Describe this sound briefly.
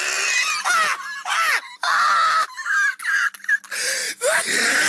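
A person laughing hard in wheezing, breathy fits, broken by short gasps.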